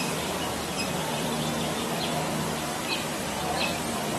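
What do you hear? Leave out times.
Songbirds calling.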